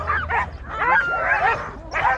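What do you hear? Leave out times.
Many sled dogs barking, yipping and whining together in a continuous overlapping chorus of short high calls that rise and fall in pitch.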